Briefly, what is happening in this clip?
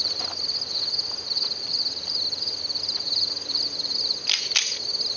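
Steady high buzz of insects with a few faint clicks.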